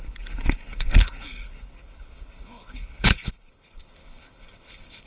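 Skier tumbling into deep snow, heard up close on a body-mounted camera: a low rumble and three sharp knocks about 0.5, 1.1 and 3.1 seconds in as body and gear hit the snow, with a brief voice among them. Then softer rustling of snow and clothing.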